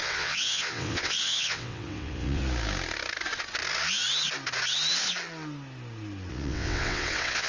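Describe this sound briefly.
Skoda Fabia engine revved in quick repeated blips, each one rising and falling in pitch, with the party blowers stuffed in its tailpipe buzzing and whistling along with every rev.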